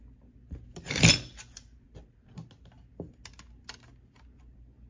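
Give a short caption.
Light clicks and taps of a jasper slab, plastic cabochon template and marker being handled while an oval is traced onto the stone.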